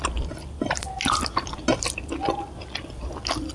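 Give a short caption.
Close-miked chewing of rice and squid roast eaten by hand: irregular wet mouth clicks and smacks.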